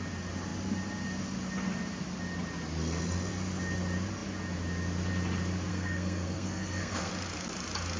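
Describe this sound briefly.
Komatsu PC210 excavator's diesel engine running steadily under working load.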